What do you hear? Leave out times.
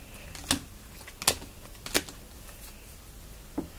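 Trading cards being handled and sorted, giving sharp clicks and taps.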